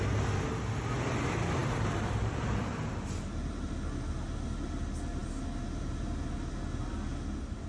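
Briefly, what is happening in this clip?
Inside a moving city bus: steady low engine and road rumble, with a faint steady whine.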